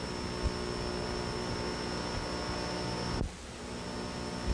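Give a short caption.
Steady hiss and electrical hum from an old VHS tape transfer.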